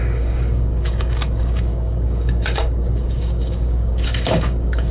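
Small craft items being handled at a table: a few light clicks and knocks, the loudest near the end, over a steady low hum.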